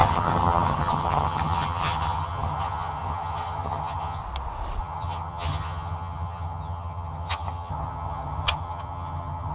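A few sharp, scattered clicks from handling a baitcasting rod and reel, over a quiet, steady outdoor background hum.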